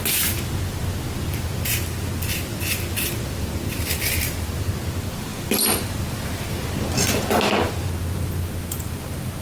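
Glass pieces and small tools being handled and set down on a cutting mat: a few faint clicks, then two sharper clatters, the first about five and a half seconds in and the second a couple of seconds later.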